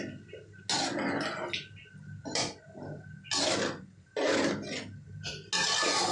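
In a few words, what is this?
spoon stirring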